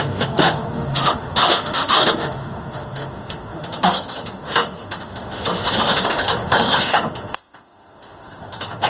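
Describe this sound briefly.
Stiff coat-hanger wire scraping, tapping and rattling against the inside of a pickup tailgate as it is fed through the panel's openings to pull wiring, with irregular clicks.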